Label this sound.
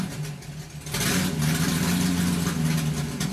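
car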